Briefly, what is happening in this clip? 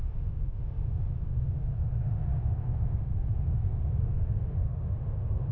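Wind buffeting the microphone in a steady low rumble.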